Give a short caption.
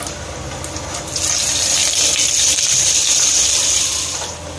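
Cumin seeds and a knob of butter sizzling in hot oil in a frying pan, a tempering (tadka), with scattered crackles.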